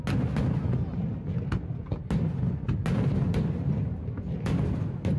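Aerial fireworks bursting: a string of sharp, irregularly spaced bangs, a dozen or so, over a continuous low rumble.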